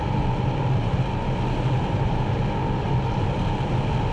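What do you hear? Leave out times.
Engines of a Skater 368 Supercat offshore racing catamaran running steadily at high speed, heard from inside its enclosed cockpit.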